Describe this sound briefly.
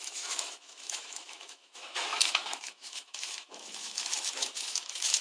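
Thin wrapping crinkling and rustling between the fingers as it is pulled open to free a phone's USB cable, in uneven spurts of crackle.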